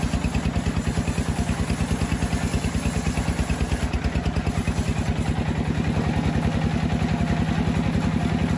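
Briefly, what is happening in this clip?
Bandsaw sawmill running steadily while its blade cuts lengthwise through a large log. The machine hums with a fast, even pulse and slowly gets louder.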